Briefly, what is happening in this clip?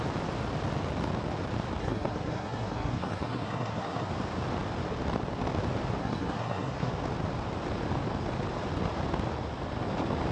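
Steady rush of wind on the microphone of a camera riding a moving vehicle at road speed, with the vehicle's running noise underneath.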